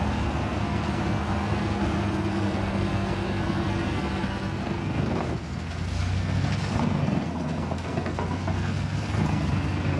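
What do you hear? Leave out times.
Heavy diesel machinery running: a wheeled log-handling excavator working beside a tractor.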